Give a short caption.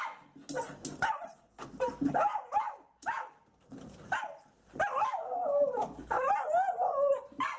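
Scottish Terrier vocalising excitedly: wavering, rising-and-falling howling whines mixed with yips and short barks, in two long runs with shorter calls between. Sharp clicks and rustles come in the gaps.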